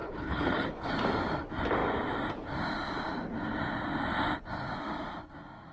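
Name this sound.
breathing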